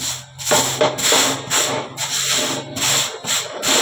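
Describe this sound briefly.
Hands rubbing and rolling dough on a floured worktable in quick, irregular strokes.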